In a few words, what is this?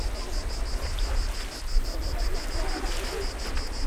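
insect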